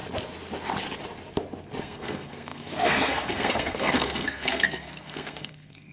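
Hands rummaging through a soft fabric tool bag: cloth and plastic bags rustling and small metal tool attachments clinking, busiest in the middle and dying down near the end.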